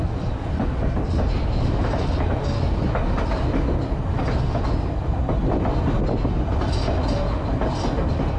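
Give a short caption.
Narrow-gauge White Pass and Yukon Route passenger train rolling along the track, heard from aboard: a steady low rumble of wheels on rail with irregular clicking and clatter.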